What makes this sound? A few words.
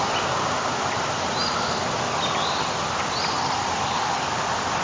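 hounds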